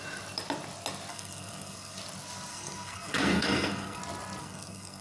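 Masala and boiled split chickpeas sizzling softly in a nonstick frying pan, with a few light clicks in the first second. A little past halfway a spatula stirs and scrapes through the pan in a short, louder burst.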